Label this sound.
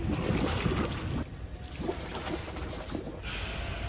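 flowing water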